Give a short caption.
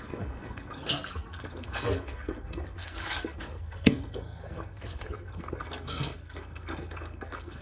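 Siberian Husky puppies lapping water together from stainless steel bowls, a busy wet patter with the metal bowls knocking sharply now and then.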